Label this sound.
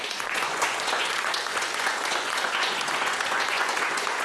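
audience applause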